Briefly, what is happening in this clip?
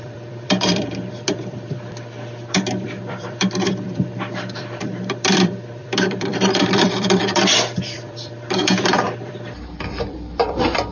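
Eggs being set down one by one in a Power XL air fryer's perforated basket: irregular light clicks and knocks of shell on the basket and against other eggs, over a low steady hum.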